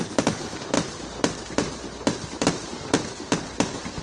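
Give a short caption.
Aerial fireworks display.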